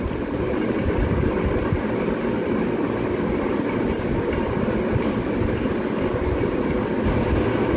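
Mutton pieces frying in oil in a non-stick kadai, a steady sizzle, with a spatula stirring and scraping through them and a few light knocks.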